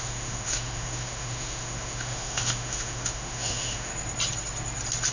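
Hard plastic parts of a Transformers-style action figure clicking and knocking as they are handled and folded, a few light irregular clicks.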